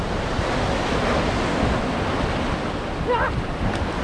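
Sea surf breaking and washing over a flat rock platform, with wind rumbling on the microphone.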